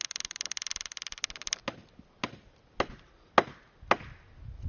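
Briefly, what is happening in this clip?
A small hatchet chopping into a log.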